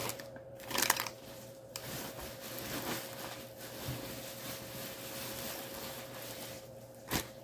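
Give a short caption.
Clear plastic produce bags crinkling and rustling in irregular bursts as they are handled and lifted out of a cardboard meal-kit box. A faint steady hum runs underneath.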